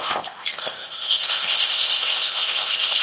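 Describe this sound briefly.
Rusty iron blade of a shipwright's caulking iron, wet from the tub, being scrubbed with a small wooden-backed scrubber. First come scattered clicks and knocks of handling.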